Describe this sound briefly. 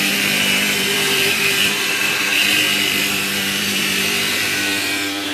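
Cordless reciprocating saw running steadily, its blade cutting down the corner of a steel gun safe.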